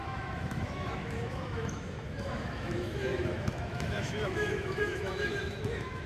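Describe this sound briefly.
Basketball dribbled on a hardwood gym floor during a game, with the voices of players and spectators throughout.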